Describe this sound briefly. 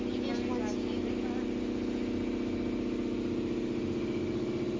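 A boat's engine running steadily, a constant loud drone.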